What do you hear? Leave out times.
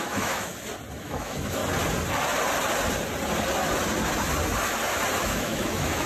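Hand scraper scraping popcorn texture off a ceiling.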